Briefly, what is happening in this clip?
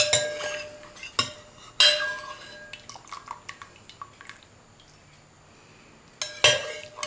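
A metal serving spoon clinking and scraping against a stoneware slow-cooker crock and a serving bowl as cooked carrots are lifted out, in five short clusters of sharp, ringing clinks with quiet pauses between.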